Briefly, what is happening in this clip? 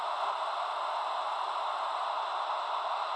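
Steady static hiss from the speaker of an Albrecht AE2990 AFS handheld CB radio as it is stepped up through empty 27 MHz channels, with no signal breaking through.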